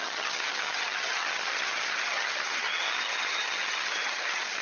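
A large audience laughing and applauding, a steady wash of clapping and laughter, with a faint high steady tone partway through.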